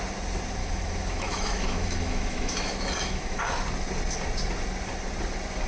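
A metal spoon stirring a boiling sambar-powder gravy in a nonstick kadai, the liquid sloshing as the spoon scrapes the pan. The spoon knocks on the pan at the start and again a little past halfway.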